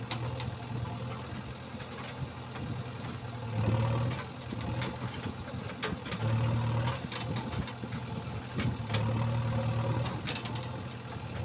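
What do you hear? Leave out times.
JCB backhoe loader's diesel engine running steadily, swelling in repeated surges as the hydraulic digging arm works under load. Scattered knocks and scrapes from the bucket dragging soil.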